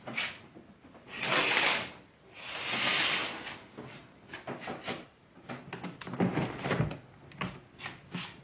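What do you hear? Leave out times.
Handling sounds of someone moving about and opening a door: two long swishing scrapes.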